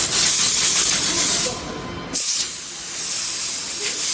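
Compressed-air blow gun hissing in loud blasts over CNC-cut board panels. One blast cuts off about one and a half seconds in, and a second starts sharply about a second later.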